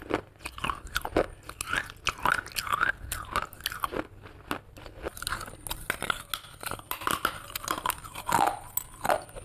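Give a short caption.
Broken clay pieces crunched and chewed close to the mouth.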